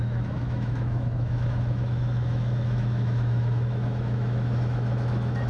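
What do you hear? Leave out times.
Komatsu bulldozer's diesel engine running steadily and loudly with a deep, even hum.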